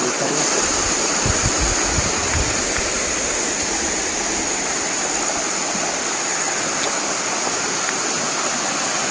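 Shallow rocky forest stream running over stones in a steady rush of water, with a few low bumps in the first three seconds.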